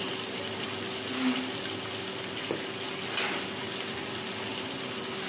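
Oil sizzling steadily in a karahi as kalonji seeds, tomato, green chillies and ground turmeric fry in it. A single light click comes a little over three seconds in.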